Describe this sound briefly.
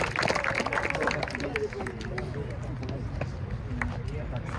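Spectators clapping and cheering, with whoops, as a runner's placing is announced.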